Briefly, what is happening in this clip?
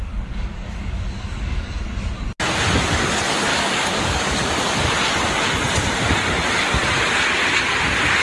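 Storm wind rushing and buffeting the microphone, with a loud steady hiss of wind-driven heavy rain.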